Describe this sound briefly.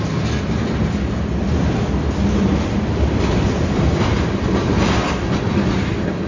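Freight train of covered hopper cars rolling past at close range: a steady rumble and clickety-clack of steel wheels over the rail, with a few brief sharp metallic noises spaced through it.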